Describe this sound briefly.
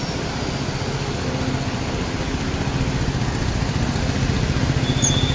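Road traffic.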